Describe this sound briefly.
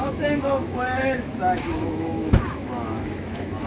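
Chatter of people standing close by.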